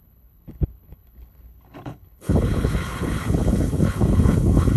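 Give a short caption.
Iwata Eclipse HP-CS airbrush spraying a test patch of mixed paint. A short puff comes first.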